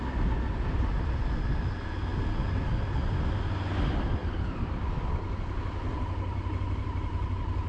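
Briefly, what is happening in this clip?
Motorcycle engine running steadily at road speed, heard from the bike with a steady rush of road and wind noise.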